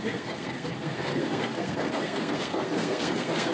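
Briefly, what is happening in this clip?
Steam train under way, heard from aboard: the Disneyland Railroad's Ward Kimball locomotive and its cars rumbling steadily over the track, with wheels clacking over the rail joints.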